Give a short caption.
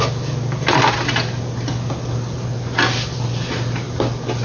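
Aluminium bottom case of a MacBook Pro being shifted and fitted onto the laptop's chassis: scattered light clicks and taps of metal on metal.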